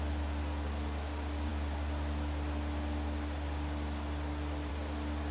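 Steady low hum with a fainter, higher steady tone over it and an even background hiss, unchanging throughout.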